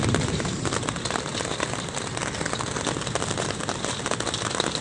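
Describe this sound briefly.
Hail and rain drumming on a camper's roof, a dense, steady clatter of many small sharp hits.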